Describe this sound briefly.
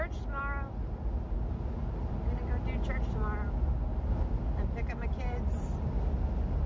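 Steady low rumble of road and engine noise inside a moving car's cabin, with a woman's voice talking on and off over it.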